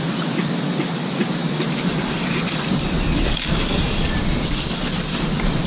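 A few brief, soft hissing swishes of fly line being stripped and cast with a fly rod: one about two and a half seconds in, one around three and a half seconds, and a last one around five seconds, over a faint steady low background.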